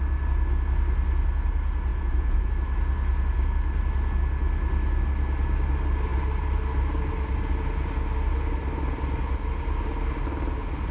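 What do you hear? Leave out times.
Airbus AS350 B3e Écureuil helicopter in flight: its rotor and turboshaft engine make a steady, loud noise with a deep rumble and a thin, steady whine.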